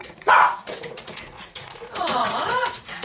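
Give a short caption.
Dog barking several short barks.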